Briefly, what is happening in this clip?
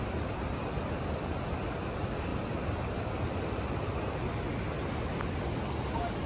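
Rushing water of a mountain waterfall and stream, a steady, unbroken rush.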